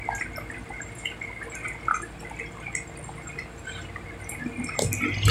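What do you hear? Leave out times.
Thick chicken afritada stew simmering in a pot, with faint scattered bubbling pops.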